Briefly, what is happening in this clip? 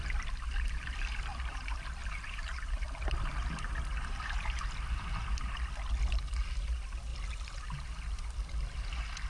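Underwater ambience heard from below the surface.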